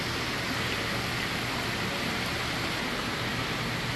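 Steady rush of water spraying from perforated PVC inflow pipes and splashing into round fish-rearing tanks, with a steady low hum underneath.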